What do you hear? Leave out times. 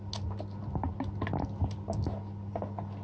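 Wet squelching of hands kneading a thick peri peri marinade into raw chicken pieces in a bowl.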